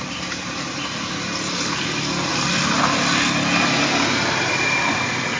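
Steady engine hum of a passing motor vehicle or aircraft, swelling to a peak about three and a half seconds in and then easing off.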